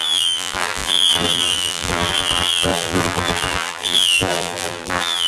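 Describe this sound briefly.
Consumer ground fireworks going off in quick succession.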